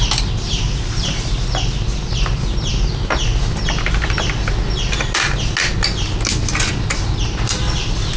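Light clicks and taps of a CPU being set into an LGA1155 motherboard socket and its metal load plate and retention lever pressed down, with a few sharper clicks about five to six seconds in.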